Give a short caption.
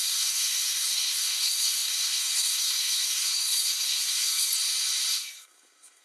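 A power tool runs steadily, a high hiss with a thin whine over it and a few brief ticks.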